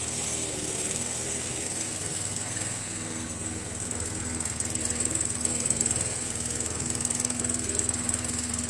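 Walk-behind lawn mower running steadily while being pushed across grass, growing a little louder and rougher about halfway through.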